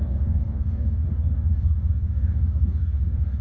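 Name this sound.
car exhaust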